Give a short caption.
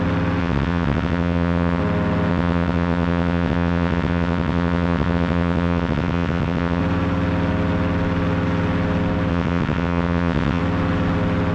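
An engine running at a constant speed: a steady, unchanging droning hum.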